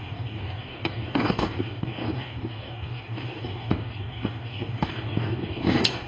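Snap-off utility knife slitting the packing tape along a cardboard box, with scrapes and light knocks as the box is handled; the loudest scrapes come about a second in and again near the end, over a low steady hum.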